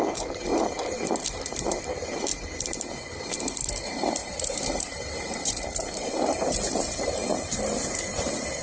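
Hand-turned rotary stone quern grinding rice into flour: the upper millstone rotating on the lower one makes a rough stone-on-stone grinding rumble that swells about twice a second with each turn, with scattered sharp clicks of grain cracking between the stones.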